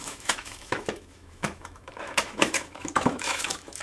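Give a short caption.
Foil wrapper of a Bowman Chrome baseball card pack crinkling irregularly as hands work it.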